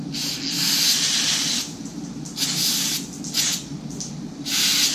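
Aerosol brake cleaner sprayed in about five hissing bursts of uneven length, used in place of carburetor cleaner to clean dirty small carburetor parts.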